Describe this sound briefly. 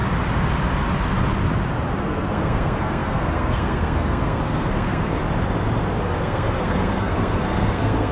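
Steady road traffic: vehicle engines running and tyres on the road.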